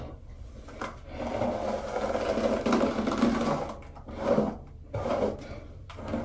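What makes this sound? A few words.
hair brushing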